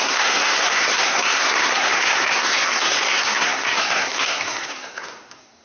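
Congregation applauding: a steady patter of many hands clapping that fades away near the end.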